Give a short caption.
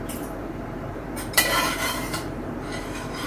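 Kitchen utensil clinking against dishware while soup is served.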